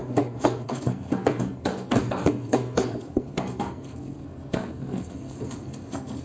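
Quick knocks and taps of a cleaver on a wooden cutting board as a fish head is cut, several a second, thinning out after about three and a half seconds, over a steady low hum.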